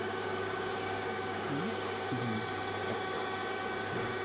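ZE-8B/2 automatic paper folding machine running: a steady mechanical whir with a few constant tones.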